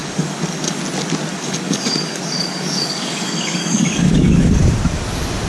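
Steady outdoor stream noise with a few faint clicks and some short, thin high chirps near the middle, then a gust of wind rumbling on the microphone about four seconds in, which is the loudest sound.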